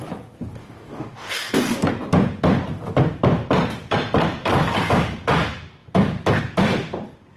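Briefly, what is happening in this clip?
Slater's hammers nailing roofing slates onto a practice roof deck.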